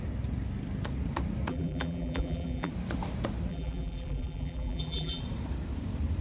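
Heavy meat cleaver chopping roast duck on a thick wooden chopping block: a string of sharp chops, about two a second, through the first half, over a steady low rumble of street traffic.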